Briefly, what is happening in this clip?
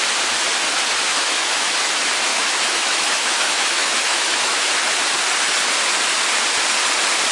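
Mountain stream rushing and splashing as it tumbles over rocks in small cascades: a steady, even rush of water.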